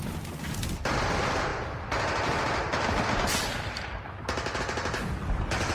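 Rapid machine-gun fire in several bursts that start and stop abruptly.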